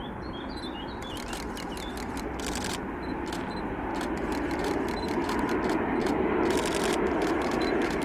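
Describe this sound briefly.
Boeing 737 jet airliner on final approach, its engines' rumble growing steadily louder as it comes in to land, with quick runs of sharp clicks over it.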